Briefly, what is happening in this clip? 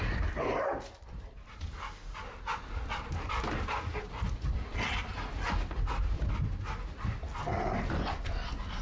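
Several dogs rushing about, panting, with a few short barks among many knocks and clicks as they scramble and bump into each other.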